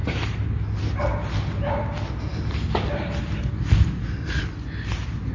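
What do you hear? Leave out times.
Footsteps on a grass lawn and the rustle of a handheld camera being carried while walking, a string of soft irregular steps over a low steady rumble.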